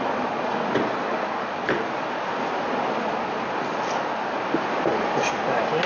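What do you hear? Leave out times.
Scattered small clicks and taps of rubber trunk weather stripping and plastic trim being pressed back onto the trunk opening by hand, over a steady background of shop noise.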